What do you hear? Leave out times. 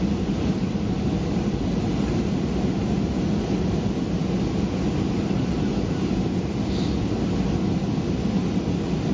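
Steady cabin drone of a Boeing 737-800 in flight during descent, heard from a window seat beside the wing: the CFM56 turbofan's hum and the rush of air over the fuselage, low and even with no change in pitch.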